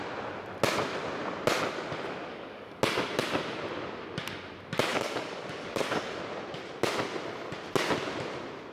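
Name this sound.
fireworks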